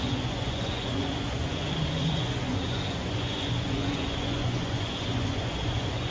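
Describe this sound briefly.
Moderate rain falling steadily.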